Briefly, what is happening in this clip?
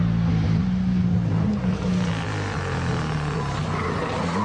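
Renault Clio rally car's engine running hard at high revs.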